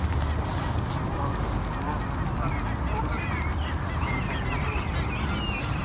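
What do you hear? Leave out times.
Canada geese calling with scattered short honks.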